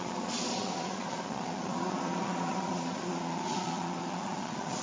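Car wash machinery running with a steady hum, broken by three short hissing bursts of spray: about half a second in, near four seconds and near the end.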